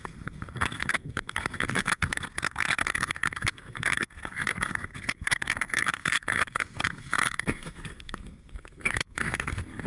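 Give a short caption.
Loud rushing and rattling from a camera carried on a ridden Icelandic horse, the jolts of the horse's movement shaking the mount and wind buffeting the microphone.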